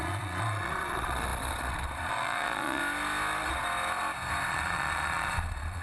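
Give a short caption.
Race car engine heard from inside the cockpit at racing speed, its note climbing and falling as the car accelerates and shifts gear.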